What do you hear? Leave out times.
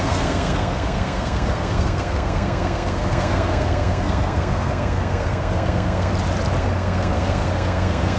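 Steady low drone of a ship's engines, with wind and water noise over it.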